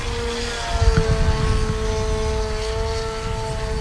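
Electric motor and propeller of an E-flite Edge 540 QQ RC aerobatic airplane in flight, whining at a nearly steady pitch. A low rumble runs underneath.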